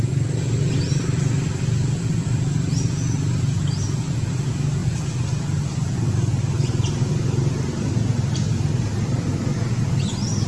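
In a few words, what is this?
motor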